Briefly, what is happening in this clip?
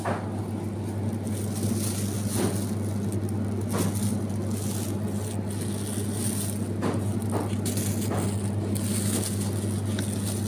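Supermarket ambience: the steady low hum of open refrigerated produce display cases, with frequent short rustles and light clicks on top.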